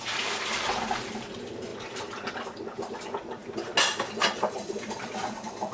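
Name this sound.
saucepan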